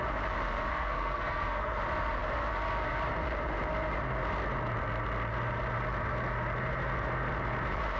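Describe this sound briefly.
410 sprint car's V8 engine running at speed on a dirt track, heard from an onboard camera in the cockpit; loud.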